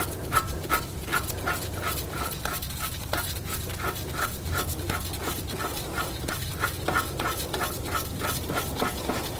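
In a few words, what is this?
axle bolt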